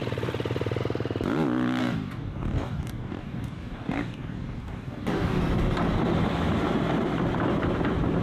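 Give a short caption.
Dirt bike engines revving hard as riders take a motocross track section, the pitch climbing and dropping with throttle and gear changes.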